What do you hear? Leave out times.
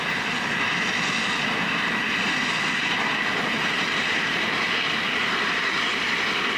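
Steam locomotive running with a train.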